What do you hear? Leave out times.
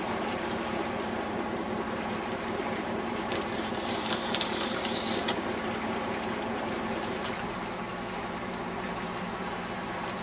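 Boat engine running steadily under way, with water washing and splashing along the hull in a few brief spells.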